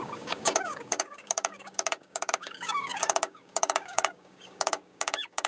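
Short crisp clicks and snaps of a hand carving gouge slicing chips from the wood, with an animal's high whining calls that glide up and down over them.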